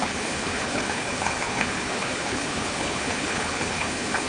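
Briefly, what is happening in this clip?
Broth simmering in a saucepan of daikon, carrot and fried fish balls, a steady faint bubbling and crackling.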